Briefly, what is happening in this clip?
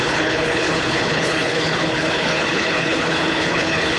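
A long BNSF intermodal freight train of containers and trailers rolling past, with a steady noise of steel wheels running on the rails.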